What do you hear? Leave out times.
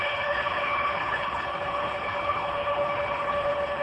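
Turbofan engines of a large four-engined military jet transport running as it taxis: a loud, steady multi-pitched jet whine over a rushing noise.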